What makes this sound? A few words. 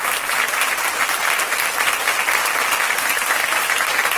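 applause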